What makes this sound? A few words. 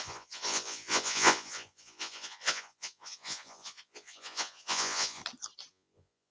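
card pack wrapper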